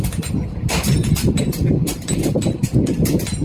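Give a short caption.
Many air rifles firing along a benchrest line in a timed silhouette match.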